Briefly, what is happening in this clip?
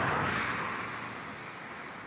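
A motor vehicle passing close by.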